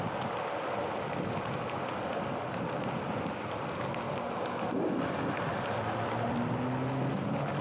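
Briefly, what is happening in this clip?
Wind rumbling on an action camera's microphone and a Onewheel Pint's tyre rolling over pavement.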